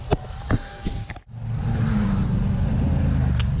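A few sharp clicks, then after a sudden cut about one and a half seconds in, the loud, steady low rumble of a small motor vehicle running, heard from its open back where the mountain bikes are loaded.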